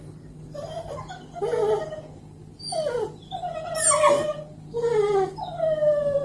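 American bulldog puppy whining: a string of about seven short, high whines, most of them falling in pitch.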